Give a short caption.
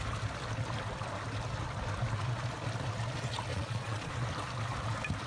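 Muddy water gushing out of a culvert cleared of a garbage clog and rushing down a ditch, a steady wash of water.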